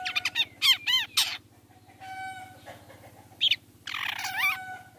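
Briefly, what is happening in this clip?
Long-tailed shrike (cendet) singing a rapid, varied string of short harsh calls, sweeping whistles and chattering notes, with brief pauses between phrases, over a faint steady low hum.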